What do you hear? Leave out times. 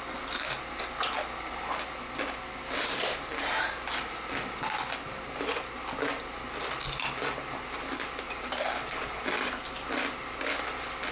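Close-up biting and chewing of raw cucumber slices.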